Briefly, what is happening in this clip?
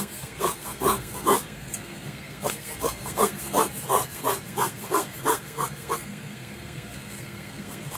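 Ballpoint pen sketching on paper.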